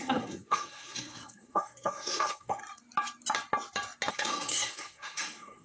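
Wooden spatula and frying pan clattering: a rapid, irregular run of sharp knocks and scrapes as the spatula works in the pan and the pan is lifted and moved on the stove.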